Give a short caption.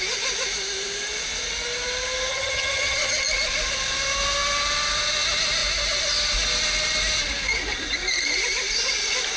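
OTL Storm electric go-kart's motor whining, its pitch rising and falling as the kart speeds up and slows through the corners, over a steady low rumble.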